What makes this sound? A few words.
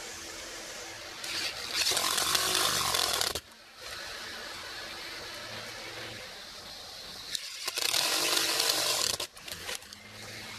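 power drill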